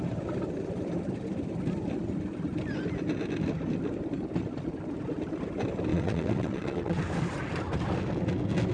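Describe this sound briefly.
Bamboo train (norry) running along the rails: its small motor runs steadily under the continuous rattle of the wheels and platform on the track.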